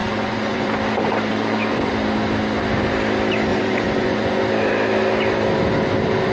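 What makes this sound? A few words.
hum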